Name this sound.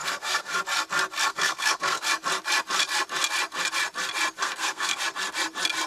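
saw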